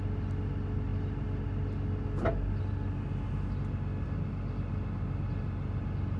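Caterpillar M316D wheeled excavator's diesel engine idling steadily, heard inside the cab. One brief sharp sound cuts in about two seconds in.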